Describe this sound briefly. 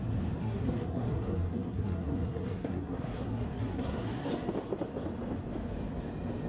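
A long freight train rolling steadily past at close range: continuous rumble and clatter of the cars' wheels on the rails, with repeated sharp clicks and some wheel squeal.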